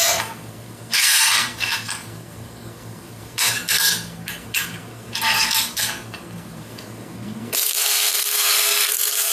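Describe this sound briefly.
A few light metal clinks and knocks as steel parts are handled.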